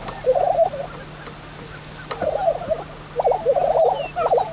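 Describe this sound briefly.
Lesser prairie chickens calling on a lek: males giving their display calls in short bursts of rapid, stuttering pulses, mixed with higher clucking notes.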